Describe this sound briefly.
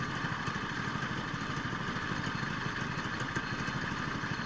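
Go-kart engines idling steadily, with no revving.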